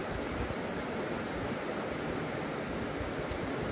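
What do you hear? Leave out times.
Steady rush of a flowing stream over stones, with a few faint, sharp ticks scattered through it.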